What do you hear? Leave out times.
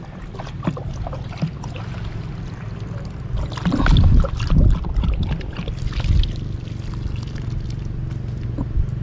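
Water being poured into a cooking pot of cleaned fish for paksiw.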